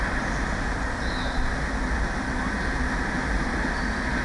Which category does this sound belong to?
Soundscapes > Nature